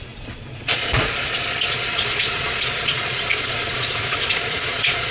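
Kitchen faucet turned on about half a second in, water running steadily into the sink and splashing as an apple is rinsed under the stream. A sharp knock comes just as the water starts.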